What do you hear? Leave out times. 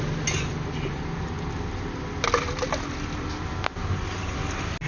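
Orange juice being poured from a glass jug into a plastic mug, with a few clinks and knocks of glassware and jugs. A steady low engine hum runs underneath.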